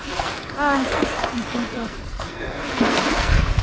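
Wind buffeting the microphone, with a faint voice about a second in and a short rush of hissing noise about three seconds in.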